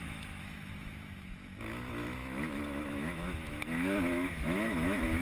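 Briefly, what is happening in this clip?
2011 Kawasaki KX250F four-stroke single-cylinder motocross engine under hard riding. The revs rise and fall over and over as the throttle is opened through the gears and shut off, with a couple of quieter spells where the throttle is rolled off.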